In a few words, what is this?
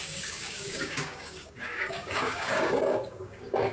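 water tap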